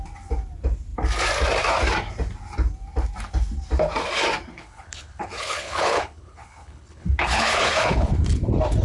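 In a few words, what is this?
rubbing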